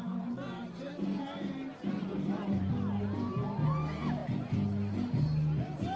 Parade - Parade 2010
Impression of the Parade, a anual 10 day theatre festival.
Zoom H2 recorder
12 July, 23:32